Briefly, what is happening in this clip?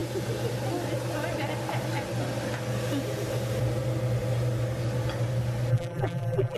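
Food sizzling on a hot cooking surface, with scattered sharp clicks of metal utensils, over a steady low hum.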